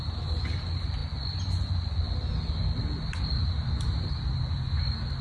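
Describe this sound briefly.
Crickets trilling in one steady, unbroken high tone.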